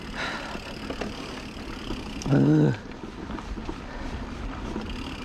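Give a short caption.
Ride noise from an electric mountain bike on a dirt trail: tyres rolling and rattling with steady wind rush on the microphone.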